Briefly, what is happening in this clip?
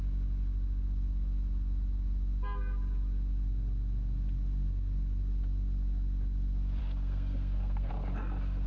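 Steady low hum and rumble heard from inside a parked car.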